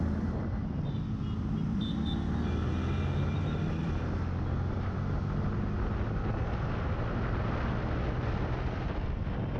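Yamaha R15 sport bike's single-cylinder engine pulling hard under acceleration, shifting up from third to fifth gear as road speed climbs, with wind rushing past.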